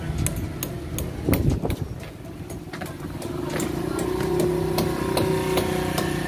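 An engine running with a steady low hum that swells and fades through the middle, under scattered clicks and a knock about one and a half seconds in.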